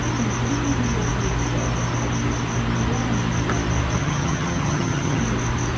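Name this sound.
cricket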